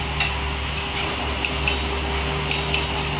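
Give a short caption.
CNC bamboo toothbrush making machine running.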